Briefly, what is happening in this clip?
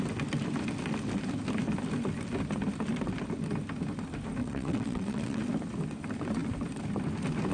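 A steady shower of rain falling and pattering on hard surfaces, with many separate sharp drop ticks throughout.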